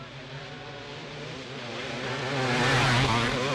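Two-stroke motocross motorcycle engines revving, the pitch rising and falling with the throttle, growing much louder from about one and a half seconds in as a bike comes close.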